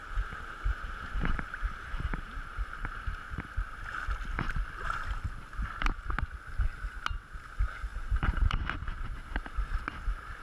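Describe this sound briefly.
Shallow seawater sloshing and splashing around a person wading through it, with small waves washing over rocks and now and then a short knock.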